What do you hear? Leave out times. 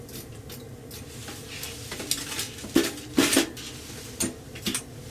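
Small steel wood stove being loaded: metal clanks and wooden knocks as its side door is opened, a split log is pushed into the firebox, and the door is shut.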